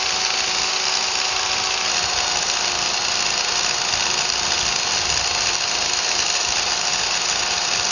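Biax electric power scraper running with a steady buzz, its reciprocating blade taking short, fine strokes off the blued cast-iron ways of a metal planer's cross slide. It is a finishing pass that picks off individual high spots.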